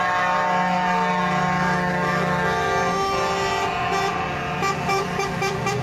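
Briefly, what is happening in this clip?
Truck air horns blaring together in a long, continuous chord of several pitches over passing lorry engines.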